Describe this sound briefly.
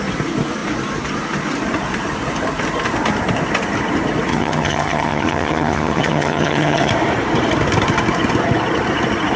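Small 3.5-inch gauge ride-on garden-railway train rolling along newly laid track: a steady rolling noise of small wheels on the rails.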